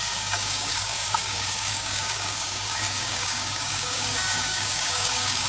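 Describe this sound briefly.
A steady sizzling hiss from the frying pan on the stove, with a few faint crisp knife cuts as a red onion is chopped in the hand over the pan.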